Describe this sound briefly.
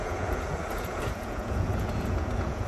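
Bicycle rolling along a paved road: a steady low rumble of tyres and air movement, with a few faint clicks.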